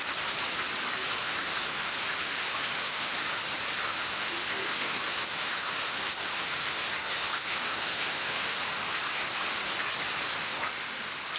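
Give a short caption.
Steady rain falling on leaves and ground, an even hiss of drops.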